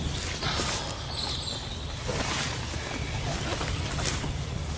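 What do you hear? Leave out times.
Gear being handled and packed into a padded fabric bag.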